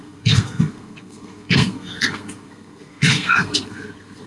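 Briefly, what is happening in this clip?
Jump lunges on a foam gym mat.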